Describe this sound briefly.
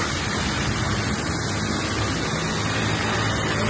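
Steady hiss of rain on a wet street.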